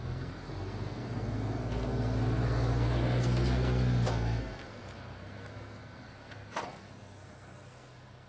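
A mail truck's engine passing close by, growing louder for about four seconds and then falling away sharply about four and a half seconds in. There are a few sharp clicks, the loudest about six and a half seconds in.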